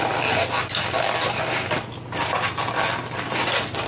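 Close-miked chewing of a beef hot dog, with small clicks and rustles from its paper wrapper being handled.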